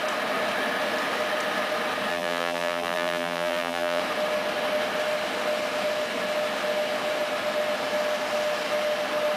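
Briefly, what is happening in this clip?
Passenger train coach running at speed, heard from inside: a steady rush of wheels on rails with a constant high hum.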